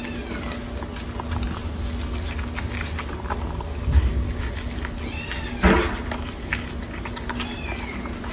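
A puppy eating from a stainless steel bowl, with soft clicks and chewing sounds. A few short, high-pitched animal cries rise and fall over it, the loudest about five and a half seconds in.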